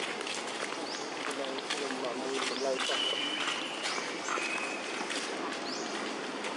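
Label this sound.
outdoor ambience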